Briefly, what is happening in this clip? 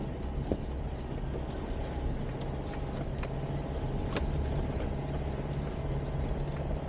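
Mitsubishi L200 pickup's engine running steadily under load while towing an off-road caravan, heard from inside the cab as a continuous low hum. Scattered short clicks and rattles come from the truck bouncing over the rough dirt track.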